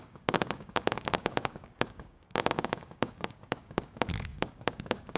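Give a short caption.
Consumer fireworks firing rapid volleys of aerial bursts.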